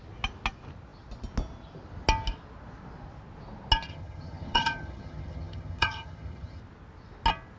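Sharp, ringing clinks of a utensil against a glazed ceramic serving bowl: about ten separate strikes at uneven intervals, each with a short bell-like ring.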